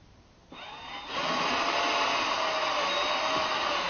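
Cordless drill starting about a second in and running steadily as it bores a hole through a thin plastic container.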